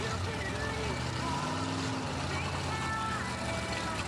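Mud-bog truck engine running at a steady low idle, with voices talking over it.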